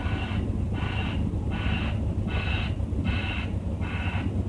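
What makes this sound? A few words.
backup alarm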